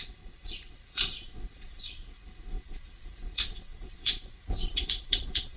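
Sharp metallic clicks and snaps of a Victorinox Swiss Tool Spirit X Plus stainless steel multi-tool as its handles and pliers are folded open and locked into place, a nice thwack. The loudest snap comes a little over half a second in, with two more in the middle and a quick run of clicks near the end.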